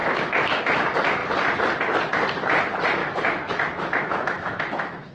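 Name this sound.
applause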